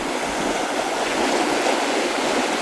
Hel(l) Sea!
Recording of the sound of the Baltic Sea taken on the 17th of April 2021 in Hel, Poland.
Warning! Due to the windy weather, the sound is scrapped sometimes.